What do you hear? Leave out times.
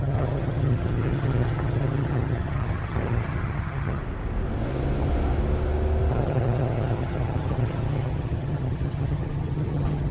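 Car driving on a street: a steady low rumble of road and wind noise.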